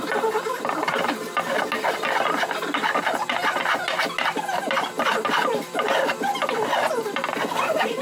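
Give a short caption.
A small hand router plane cutting a shallow recess in hardwood: a rapid, irregular run of short scraping strokes as its blade lifts curled shavings.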